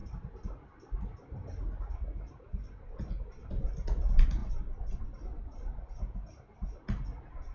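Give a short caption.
Typing on a computer keyboard: quick, irregular key clicks, with a few louder strokes.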